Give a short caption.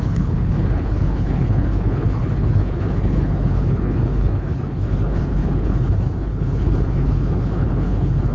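Steady low jet-engine and airflow noise inside the economy cabin of an Airbus A330-300 airliner in flight.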